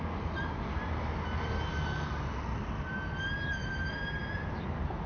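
City street traffic noise, with a long high whining tone that starts about half a second in, breaks off briefly and climbs slightly in pitch before fading near the end.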